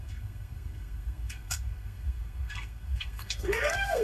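A domestic cat meows once near the end, its pitch rising and then falling, after a few faint clicks in the otherwise near-silent room.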